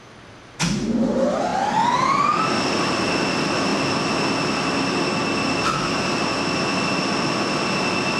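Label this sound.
motor generator set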